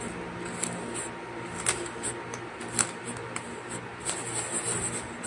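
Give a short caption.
Plastic spoon scooping and scraping kinetic sand clay in a plastic tub.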